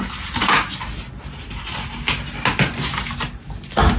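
A few sharp clicks and knocks of a phone's cardboard retail box and its accessories being handled and set down on a desk, the loudest a thump near the end.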